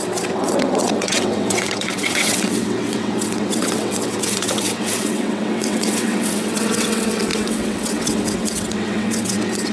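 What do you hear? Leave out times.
A small engine running steadily at low speed.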